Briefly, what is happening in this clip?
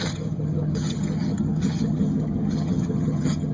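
2003 Chevy Tahoe Z71's V8 idling steadily through a Summit Racing 2.5-inch X-pipe and Flowmaster Super 40 Delta Flow mufflers, heard at the tailpipe with an even low pulse.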